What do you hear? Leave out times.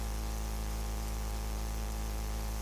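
A steady low hum with a buzz, unchanging in pitch and level throughout.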